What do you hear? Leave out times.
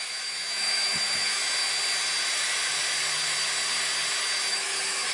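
Cordless drill spinning a bolt wrapped in Scotch-Brite pad inside an alloy wheel's lug bolt hole, scuffing the metal before paint.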